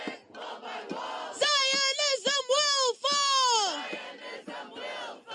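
Call-and-response protest chanting: a lead voice shouts chant lines through a microphone from about a second in, and a crowd shouts back at the start and again near the end.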